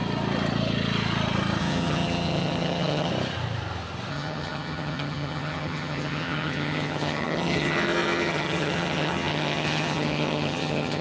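Motor vehicle engines passing on the road, two in turn. The first is loudest about a second in and drops away at about three and a half seconds. The second builds from about seven and a half seconds and slowly fades toward the end.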